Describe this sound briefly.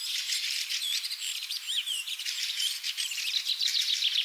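Birds chirping, many short, high calls and trills overlapping.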